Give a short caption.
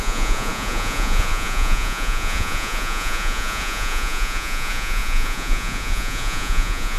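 Ocean surf from storm swells breaking and washing up the beach in foam, a steady rushing wash that swells and eases, with wind buffeting the microphone.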